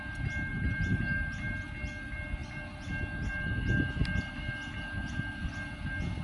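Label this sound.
train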